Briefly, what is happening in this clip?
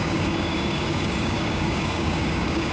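Steady jet-engine noise in an MD-10 cockpit: the CF6 engines are running and the centre engine is being turned by its air starter at about 20% N2, waiting for fuel. It holds as a steady hum with a thin high whine over it.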